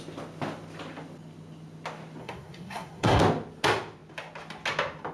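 Scattered knocks and clicks of things being handled, the two loudest about three and three and a half seconds in.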